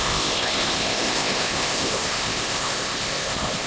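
A mountain stream running: a steady, even rush of water.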